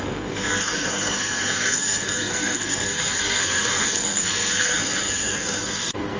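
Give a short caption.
Dental surgical suction hissing steadily.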